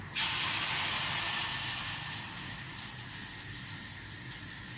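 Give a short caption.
Potato pancakes frying in oil in a pan, sizzling steadily.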